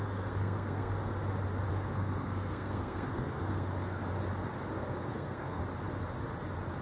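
Steady outdoor background noise: a constant low hum under an even hiss, with no distinct events.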